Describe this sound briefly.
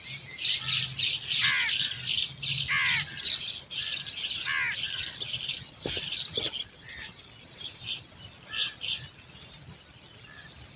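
Songbirds chirping and calling in a busy chorus, many short high chirps with some calls sliding down in pitch, coming in bursts with short lulls between.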